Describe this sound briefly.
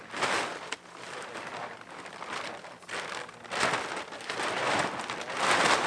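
A large camo tarp being unfolded and shaken out.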